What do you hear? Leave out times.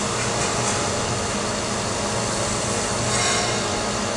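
Steady hum of sheet-metal workshop machinery.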